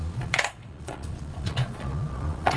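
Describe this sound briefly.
Cardboard and plastic packaging of a phone case being opened by hand: several sharp scrapes and clicks, heard over a low steady hum.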